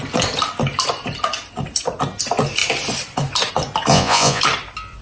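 Whole milk poured from a carton into a steel pot already holding milk, a run of uneven splashes that stops near the end.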